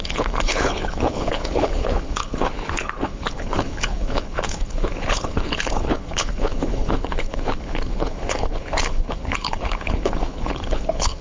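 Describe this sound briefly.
Close-up sounds of a person biting and chewing a large shrimp coated in spicy chili sauce, picked up on a clip-on microphone: a dense, continuous run of small crunches and wet clicks.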